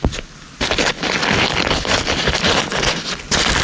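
Tarp, groundsheet and sleeping-bag fabric rustling and crinkling as a person shifts around inside a low tarp shelter, with one sharp click about a quarter second in. The rustling starts just under a second in and gets louder near the end.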